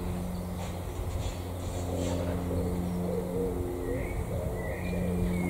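Pigeon cooing in low, repeated phrases, with another bird giving a thin, higher call about two-thirds of the way through.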